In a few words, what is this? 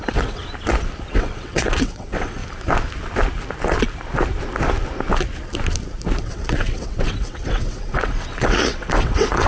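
footsteps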